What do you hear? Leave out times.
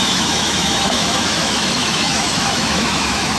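BLS electric multiple unit running past on the tracks, its wheels and running gear giving a steady rumble.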